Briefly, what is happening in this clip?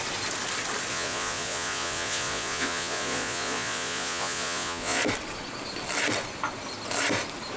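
Large kitchen knife chopping vegetables on a wooden cutting board.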